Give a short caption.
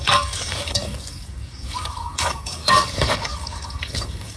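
Metal spoon stirring chopped pig's face and creamy dressing in a metal bowl: soft wet mixing sounds with several sharp clinks of the spoon against the bowl.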